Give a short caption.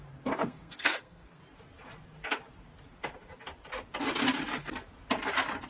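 Hands handling a tapering jig on a table saw's sliding table: scattered light clicks and knocks of metal clamp and stop parts against wood, with short scraping slides.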